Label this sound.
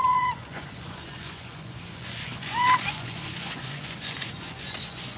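animal call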